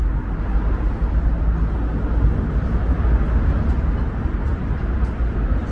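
City street ambience: a steady low rumble of traffic under a constant outdoor hum.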